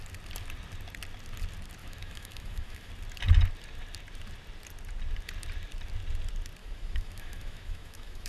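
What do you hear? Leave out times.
Bicycle riding over a snow-covered road: wind rumbling on the microphone, with tyre crunch and scattered small clicks and rattles.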